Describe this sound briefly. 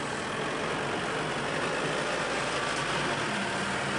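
Large Doosan diesel forklift running and revving as it works hardwood logs.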